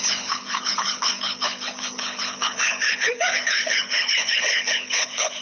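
A person laughing in quick breathy bursts, getting louder about halfway through, over a steady low hum.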